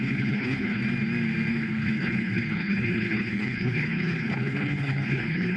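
3DR Iris quadcopter's electric motors and propellers whirring in flight, heard from the camera on board, several steady pitches wavering slightly as the motor speeds adjust. The sound starts abruptly at the very beginning and holds an even level.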